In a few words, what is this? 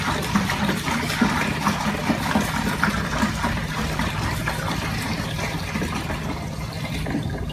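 liquid pouring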